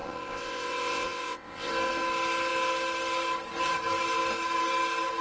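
Chime whistle of a 7½-inch-gauge live-steam model locomotive blown twice, sounding a chord of several notes: a short blast of about a second and a half, then a long blast of nearly four seconds.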